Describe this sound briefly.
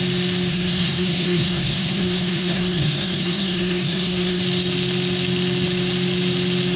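Sliced buffalo meat sizzling in hot oil in a wok as it is stirred with chopsticks.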